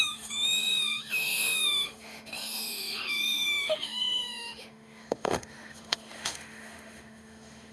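A run of about six high-pitched meows, each under a second long, followed about five seconds in by a few sharp knocks and clicks of handling.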